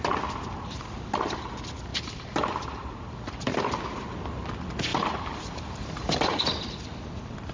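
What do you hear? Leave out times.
Tennis rally.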